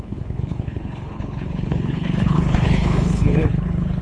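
Motorcycle engine coming up from behind, growing louder as it nears and loudest about three seconds in.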